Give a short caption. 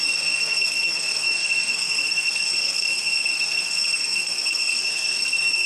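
Insects in the surrounding forest keeping up one steady, unbroken high-pitched drone.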